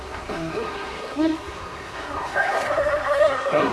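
A rooster crowing: one long, steady held call lasting a little over a second, starting about two and a half seconds in, with faint voices before it.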